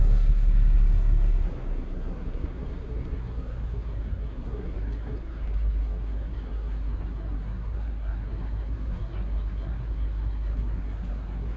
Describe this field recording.
traffic in the morning time at a busy crossing downtown, soundmap international, social ambiences/ listen to the people - in & outdoor nearfield recordings